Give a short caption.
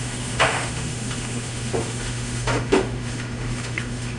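Chopsticks clicking now and then against ceramic plates, a handful of short sharp clinks spread out, over a steady low hum.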